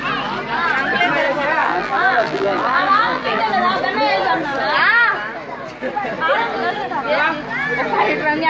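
Several people talking over one another in close, overlapping chatter, with one voice rising sharply about four and a half seconds in.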